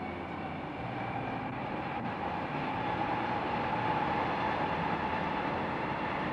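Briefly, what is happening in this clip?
Passenger train approaching and passing close by.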